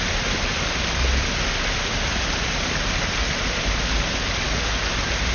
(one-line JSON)
{"title": "Marin County, CA, USA - Fern Creek - Muir Woods", "date": "2016-01-12 14:40:00", "description": "Recorded with a pair of DPA 4060s and a Marantz PMD661", "latitude": "37.91", "longitude": "-122.58", "altitude": "150", "timezone": "America/Los_Angeles"}